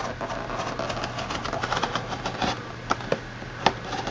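A small blade slicing along the edge of a plastic blister pack, giving a fast run of faint crackling clicks, with a few sharper snaps of the plastic about three to four seconds in.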